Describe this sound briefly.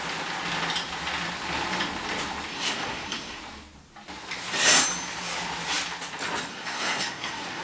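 The steel carriage of a homemade swingblade sawmill being rolled along its steel rails, rattling and clanking.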